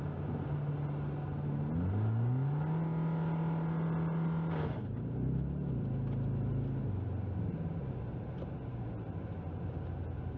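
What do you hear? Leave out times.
Inside the cabin of a 1999 Toyota Camry at highway speed, a steady engine drone.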